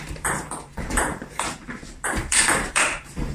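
Table tennis rally: the ball clicking sharply off the bats and bouncing on the table, a quick run of hits two or three a second.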